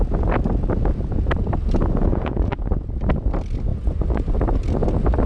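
Wind buffeting the camera's microphone during a hybrid bike ride on a tarmac road: a steady low rumble with frequent sharp, irregular knocks and rattles.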